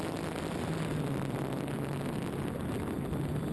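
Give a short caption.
Hexacopter's electric motors and propellers humming steadily, heard from the onboard camera.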